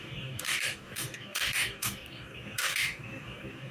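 Sharp metallic clicks and clacks of a Beretta 92FS 9 mm pistol's parts being handled as it is reassembled. They come irregularly, several in quick pairs.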